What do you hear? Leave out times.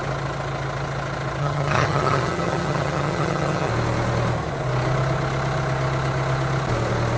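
Small electric motor of a homemade toy tractor running steadily as it drags its plough through wet mud.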